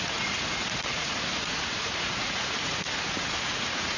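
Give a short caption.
Steady rain pattering on leaves and grass, with scattered sharp pops and crackles from a small wood campfire.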